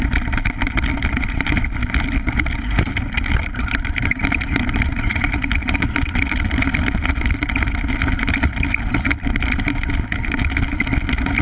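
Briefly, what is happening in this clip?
Small nitro engine of an RC stadium truck running hard at high revs, heard from a camera riding on the truck, with rapid knocks and rattles from the bumpy dirt.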